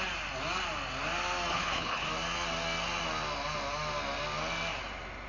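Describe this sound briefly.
Chainsaw engine revving up and down again and again as it cuts.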